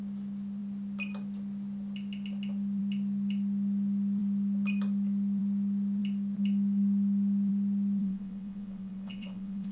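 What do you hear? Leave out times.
Steady 200 Hz sine-wave test tone from an audio oscillator, heard through the mixing console while the oscillator's amplitude is raised and the console's input gain is turned down.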